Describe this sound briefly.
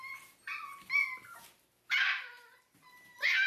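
Keeshond puppies yipping and barking while they play-fight.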